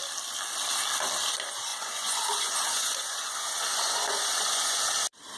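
Chopped tomatoes and onions sizzling in hot oil in a pot while a spoon stirs them, with a few light clicks of the spoon against the pot. The sizzle cuts off suddenly near the end.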